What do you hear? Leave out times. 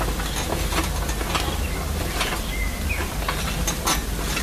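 Chickens clucking, with irregular clicks and knocks from a pedal-powered garden tractor as it pulls a small plough through the soil. There is a steady low rumble underneath.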